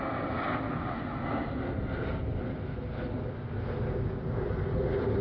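Military fighter jets flying overhead, their jet engines making a steady rumble.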